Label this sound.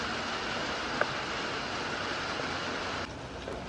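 rain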